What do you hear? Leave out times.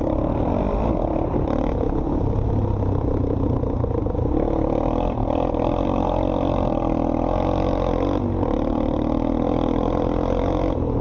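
ATV engine running hard on a dirt track, its pitch rising and falling as the throttle is worked through the corners and straights.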